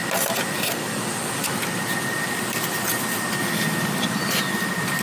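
A few sharp plastic clicks and taps from the gate keypad's housing being handled: a cluster about half a second to half a second in and a quick pair near the end, over a steady low background hum.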